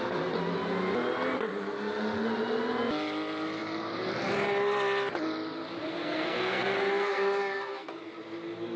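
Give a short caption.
Porsche 911 GT3 Cup race cars' flat-six engines at full racing revs. The pitch climbs through each gear and drops at the shifts, and falls away as the cars pass.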